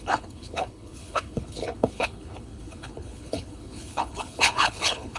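A spoon scrapes and clinks in a bowl as rice flour is stirred together with hot water. There are scattered short knocks and a few squeaky chirps, with a busier run near the end.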